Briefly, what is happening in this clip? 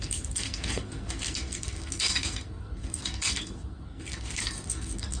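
Plastic protective wrapping being torn and crinkled off the stand's metal parts, with irregular crackling and a few light metal clinks.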